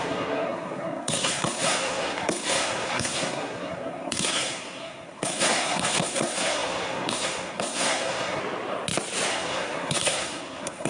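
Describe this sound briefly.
Freestyle 50/50 multi-shot consumer firework battery firing shot after shot.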